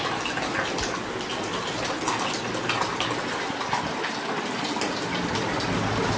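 Water from a small tabletop fountain's jet splashing steadily into a shallow glass bowl of water, with a continuous patter of small drops and a faint low hum underneath.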